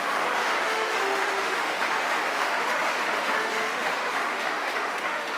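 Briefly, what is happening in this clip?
A congregation applauding.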